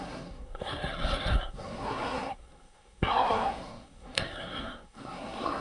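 A person breathing close to the microphone, several breaths each about a second long with short gaps between them, and a sharp click a little over three seconds in.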